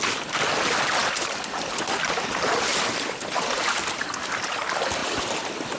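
Wading steps splashing and sloshing through shallow marsh water, with a small boat towed along by hand, its hull swishing through the water. Short sharp splashes come again and again.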